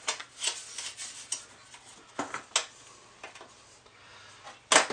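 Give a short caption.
Scattered metal clinks, clicks and scrapes of bolts, nuts and washers being handled and threaded on by hand while fastening a pressure-washer pump to its engine mount.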